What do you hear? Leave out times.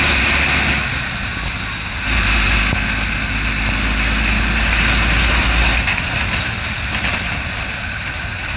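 Moving bus heard from inside its cab: the diesel engine running under a steady rush of road and wind noise, swelling louder a few times.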